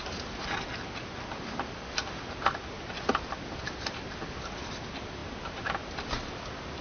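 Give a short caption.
Sparse, irregular light clicks and taps of small metal parts on a Shimano Trinidad 12A reel's side plate as the shaft, gear and springs are fitted by hand. About a dozen faint ticks.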